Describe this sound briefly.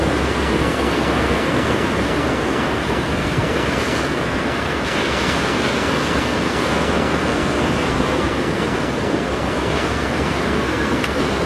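Hitachi excavator with a side-clamp vibratory pile driver running steadily, a dense mechanical rumble, as it sinks a wooden breakwater pile into the seabed.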